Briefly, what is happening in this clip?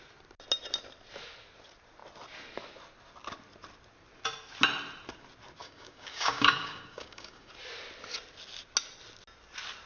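Knife blade cutting and prying between a leather boot sole and its upper, giving irregular scrapes and sharp clicks as it breaks through hard, crispy old glue, which the cobbler takes for probably super glue.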